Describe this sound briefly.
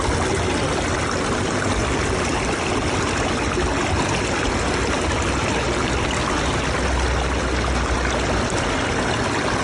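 Shallow stream water flowing and trickling over rocks close to the microphone, a steady rushing with no breaks.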